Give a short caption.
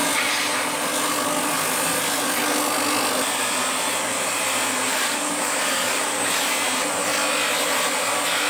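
Bench polisher's buffing wheel running steadily with a steel sword blade pressed against it, a loud whirring hiss of the blade being buffed to a mirror finish.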